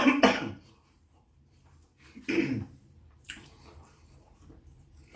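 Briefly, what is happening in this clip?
A man coughing.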